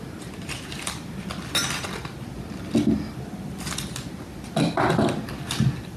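Paper-scrap mini trees on metal ticket-stabber bases being picked up and set down on a tabletop: papery rustling and a few small knocks, the loudest cluster about four and a half seconds in.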